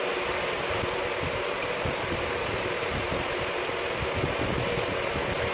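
Steady hiss of room background noise, like a fan, with faint irregular rustling as a comb is pulled through kinky hair.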